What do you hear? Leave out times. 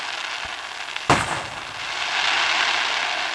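Aerial fireworks shells bursting, with a continuous crackle from the burning stars.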